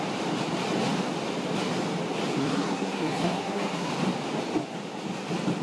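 New York City subway car of the 1 train in motion, heard from inside the car: a steady loud rumble with an irregular clatter of wheels over the rails.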